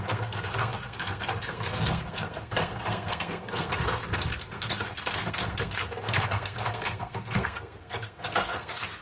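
Sizzix Big Shot hand-cranked die-cutting machine being cranked to cut a white paper piece from a die, with a dense run of clicks and knocks.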